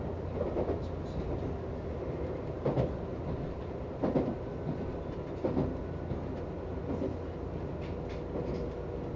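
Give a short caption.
Nankai 30000 series electric train running, heard from inside the front of the train: a steady rumble of wheels on rail with irregular clacks as the wheels cross rail joints.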